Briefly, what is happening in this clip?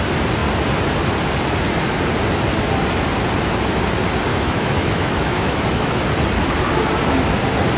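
Waterfall with plentiful white water pouring over a rock ledge into a pool, a loud, steady rush of falling water.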